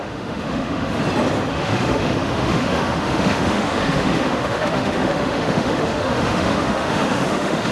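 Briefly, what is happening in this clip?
Freight locomotive's multi-tone air horn sounding a long blast.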